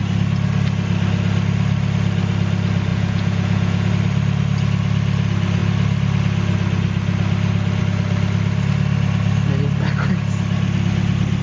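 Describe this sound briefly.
1995 Mazda Miata's 1.8-litre four-cylinder engine idling steadily, warming up while air is bled from its freshly filled cooling system.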